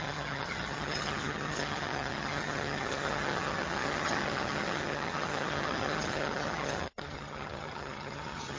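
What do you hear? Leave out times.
Tractor engine running steadily under load while driving a four-row cotton-stalk shredder, heard from inside the cab.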